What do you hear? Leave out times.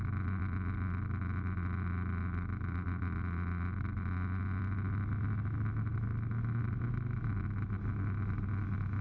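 Motorcycle engine running at a steady cruise: a constant low drone mixed with wind rush and tyre noise on the road.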